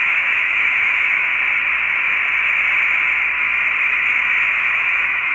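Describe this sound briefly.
Steady hiss of an open Apollo air-to-ground radio channel carrying no speech.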